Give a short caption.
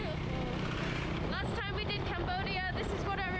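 Motorbike engine running with steady wind rush on the microphone while riding a dirt road.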